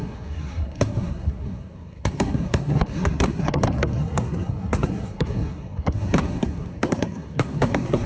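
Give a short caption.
Aerial firework shells bursting in a dense barrage, with many sharp bangs in quick succession and rumbling echoes between them.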